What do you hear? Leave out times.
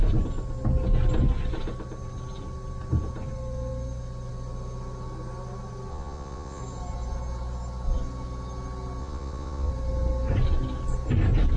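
Liebherr 904 wheeled excavator's diesel engine running steadily, heard from inside the cab, with a steady whine from the hydraulics.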